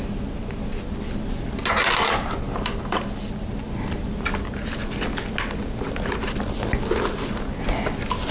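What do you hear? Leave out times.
Hands handling the inside of a Shoei Neotec 2 modular motorcycle helmet: the fabric liner and padding rustle and small plugs and wires click and scrape as the intercom's speaker and microphone leads are worked into place.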